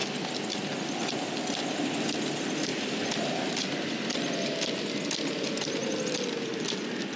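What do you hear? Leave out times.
Two-wheeled push cultivator (wheel hoe) worked through garden soil.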